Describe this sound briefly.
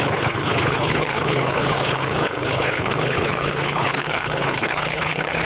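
Dirt-bike engine running steadily under way on a rough track, its pitch rising and falling as the throttle opens and closes.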